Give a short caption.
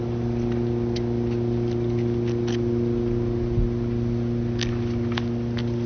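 A steady low hum made of several held tones, unchanging throughout, with a few faint clicks scattered through it.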